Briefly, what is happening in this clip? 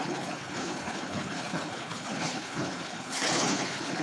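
Scania road train reversing slowly, its diesel engine running low under the clatter of the trailers.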